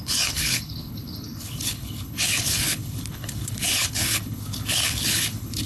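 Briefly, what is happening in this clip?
Hand pruning shears snipping and rustling through hazelnut sapling shoots, cutting away side shoots to leave a single trunk: irregular short clicks and rustles over a steady low hum.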